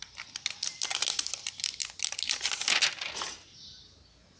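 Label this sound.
plastic film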